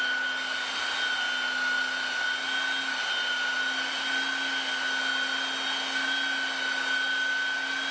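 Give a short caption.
Handheld belt sander running steadily as its sanding belt works across a flat wooden board, a steady high whine over the hiss of the belt on the wood.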